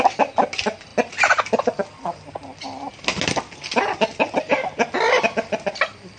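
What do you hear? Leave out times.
Backyard chickens clucking in repeated bouts of calls, with short clicks scattered in between.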